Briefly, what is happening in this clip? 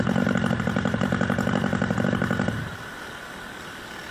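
A 700cc two-stroke racing boat engine running hard.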